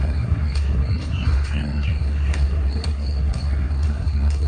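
Skipping rope slapping the concrete roof in sharp ticks, roughly one every half second, as the jumper skips. A steady low rumble runs underneath.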